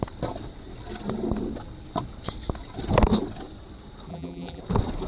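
Wind and water noise aboard a small boat drifting at sea, with scattered knocks and a loud thump about three seconds in, and another near five seconds.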